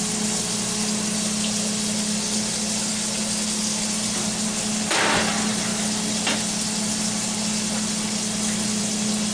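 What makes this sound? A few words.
frying meat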